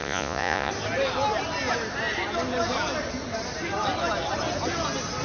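A crowd of spectators' voices, many people talking and calling out over one another, steady throughout.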